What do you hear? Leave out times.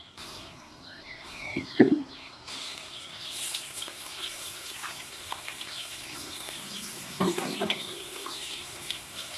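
Chef's knife chopping bell peppers and a red chili on a wooden cutting board.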